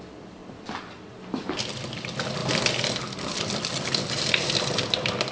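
Hot water poured from a saucepan through a stainless-steel mesh strainer into a sink to drain noodles: after a single light knock, the splashing starts about one and a half seconds in and runs on, with many small spatters.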